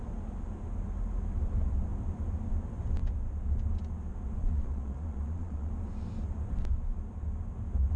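Steady low road and drivetrain rumble inside the cab of a GMC Sierra 1500 pickup cruising at highway speed, with a few faint clicks.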